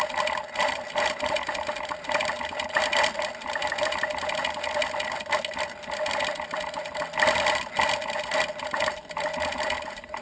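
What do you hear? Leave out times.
Gammill longarm quilting machine stitching, its needle running at varying speed.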